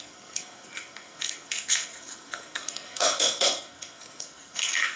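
Eggs being cracked over a mixing bowl: scattered shell clicks and scrapes, with a cluster of sharp taps about three seconds in and a short crackle of shell near the end.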